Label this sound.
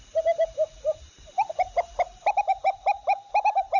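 animal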